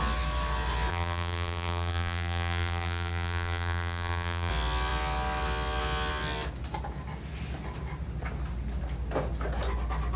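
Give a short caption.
Corded electric pet-grooming clippers running steadily as they cut through a dog's coat.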